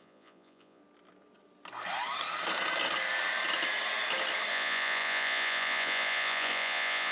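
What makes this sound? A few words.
hand mixer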